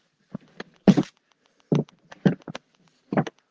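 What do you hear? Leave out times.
Irregular knocks and thumps of things being handled and moved about.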